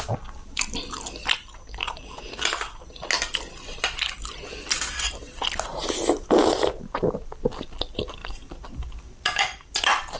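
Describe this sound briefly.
Close-miked chewing and crunching of dahi bhalla topped with crunchy sev, with short clicks of a spoon.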